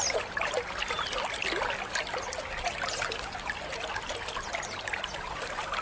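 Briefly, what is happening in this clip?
A caged colony of white-eyes (pleci, Zosterops) calling all at once: a dense, steady chatter of many overlapping twitters and chirps. Repeated high trilled phrases and rough 'ngrik' calls stand out from it.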